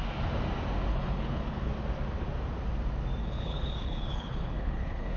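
Bus engine and road noise: a steady low rumble. Two brief high-pitched squeals come in the second half.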